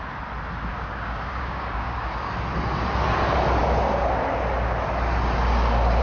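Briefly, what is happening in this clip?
Lorries and cars passing one after another on a busy road, the tyre noise swelling and fading with each pass, over the low rumble of heavy lorry diesel engines.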